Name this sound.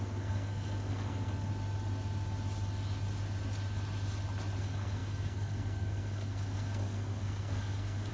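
hum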